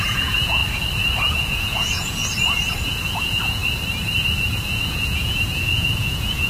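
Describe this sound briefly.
Night ambience of crickets trilling steadily.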